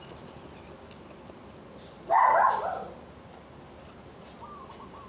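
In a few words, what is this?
dog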